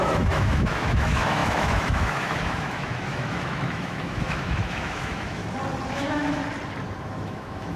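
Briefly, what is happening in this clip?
A horse trotting on soft arena footing, its hoofbeats muffled.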